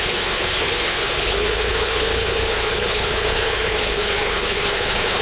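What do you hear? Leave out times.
Forklift engine running as it carries a granite slab forward.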